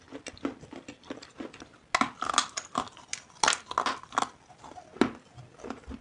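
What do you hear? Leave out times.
Close-miked chewing and crunching of dry clay rolls: many short crisp crunches and clicks in quick irregular succession, with wet mouth sounds between bites.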